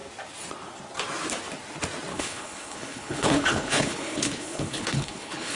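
Large cardboard box being handled and tipped onto its side, with scraping and knocks and one loud thump about three seconds in.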